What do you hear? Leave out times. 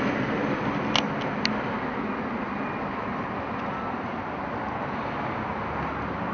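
Steady outdoor background noise of distant traffic.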